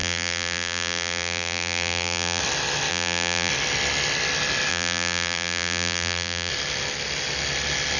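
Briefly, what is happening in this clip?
Worx Hydroshot cordless pressure washer spraying water over an engine bay: a steady motor whine under a loud hiss of spray.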